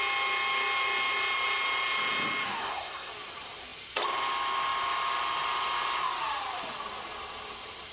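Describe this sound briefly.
Wilton 2456 geared-head drill press running: after a faint hum and a single sharp click.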